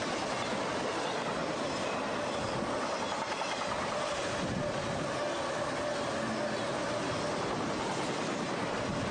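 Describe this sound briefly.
Intermodal freight train of trailers on flatcars rolling past close by: loud, steady wheel-on-rail noise with a squealing tone from the wheels.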